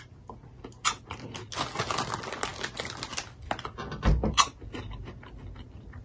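Crunchy puffed corn snack being chewed: a string of short, crisp crackles and clicks, with a duller thump about four seconds in.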